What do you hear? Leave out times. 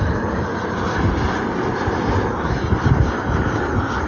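Gas burner torch running with a steady roar while charring the surface of wooden boards.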